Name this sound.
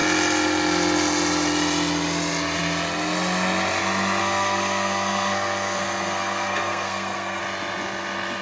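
RC airplane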